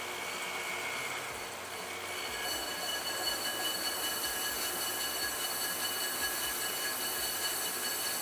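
Metal lathe turning a brake rotor: the machine runs steadily while the cutting bit squeals against the rotor face, a metallic squeal of several high tones that shifts in pitch about two and a half seconds in.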